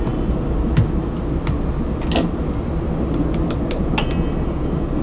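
Dough being rolled out with a wooden rolling pin on a floured worktop: a handful of light clicks and taps over a steady low hum.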